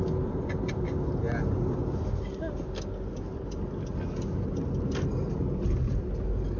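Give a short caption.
Steady low road and engine rumble of a car driving, heard from inside the cabin, with a few snatches of quiet talk.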